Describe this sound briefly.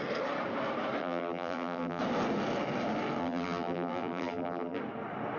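Twin jet engines of a Sukhoi Su-35 fighter, a loud, continuous roar as it manoeuvres overhead. The roar swells and eases in level.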